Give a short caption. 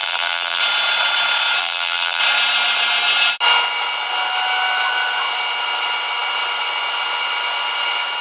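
Bandsaw running and cutting maple: a steady whine over the hiss of the blade in the wood, broken off abruptly several times and picking up again.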